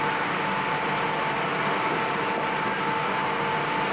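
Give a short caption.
High-speed ferry running at cruising speed: a steady, loud rush of engine and water noise with a constant high whine that holds one pitch throughout.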